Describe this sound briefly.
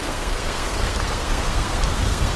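Steady rain, an even hiss with low rumbles swelling now and then.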